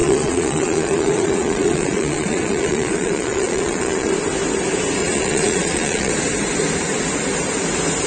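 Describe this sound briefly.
PKP Intercity passenger coaches of a departing train rolling past on the track: a steady rumble and hiss of wheels on the rails.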